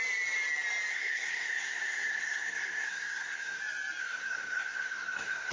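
Pyrotechnic spark fountains burning with a hiss and a whistling tone that slowly falls in pitch, with a few sharp cracks near the end.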